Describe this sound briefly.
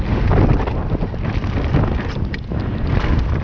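Mountain bike ridden fast down a dirt trail, heard from a handlebar-mounted camera: wind buffeting the microphone over the rumble and rattle of tyres and bike, loud and steady for most of the time.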